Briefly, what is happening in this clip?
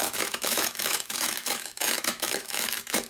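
A steel kitchen knife and a white ceramic knife scrape and press through a heap of dry, coarse beach sand on sandpaper, making a gritty crunching.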